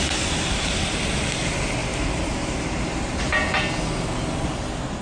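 Ice cubes clattering into a hot hand-blown glass bowl at about 900 degrees, then hissing and sizzling as they melt against the hot glass while the bowl cracks from thermal shock; a couple of short crackles come about three and a half seconds in. A steady low rumble runs underneath.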